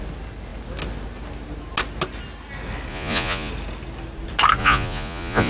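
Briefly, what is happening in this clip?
Scattered clicks, taps and rustles of hands working on parts in a truck's engine bay.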